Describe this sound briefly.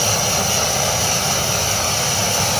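Camp stove burner running with its flame lit: a steady, even rushing hiss.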